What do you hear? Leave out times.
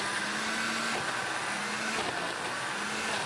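Hamilton Beach smoothie blender's 650-watt motor running on its smoothie setting, its stainless steel blades churning a red frozen-fruit and juice mix in the plastic jar.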